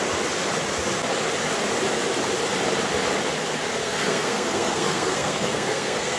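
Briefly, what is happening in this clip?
Steady rush and splash of water falling through and around a mill water wheel.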